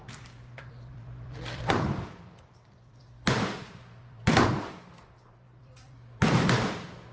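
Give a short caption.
9mm pistol gunfire.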